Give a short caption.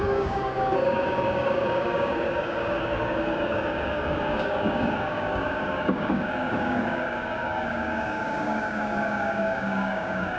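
Interior sound of the JR East E233-series motor car MOHA E233-9 running on rails, with a dense rolling rumble and wheel clicks.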